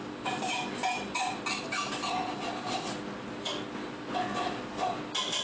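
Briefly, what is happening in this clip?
Irregular small clicks and clinks of tiny metal gear shafts and parts being handled and fitted back into an opened Hitec HS-805BB servo's plastic case, over a steady low hum.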